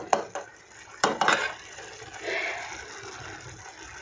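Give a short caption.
Flat metal spatula scraping and clinking against a metal kadhai while stirring Maggi noodles, in irregular bursts of strokes.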